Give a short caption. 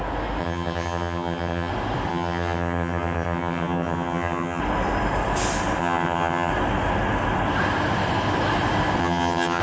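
Class 185 diesel multiple unit drawing into the platform, a steady rumble that slowly grows louder.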